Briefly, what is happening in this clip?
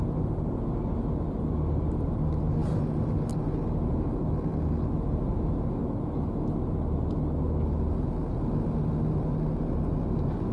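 Steady low drone of an engine running without change.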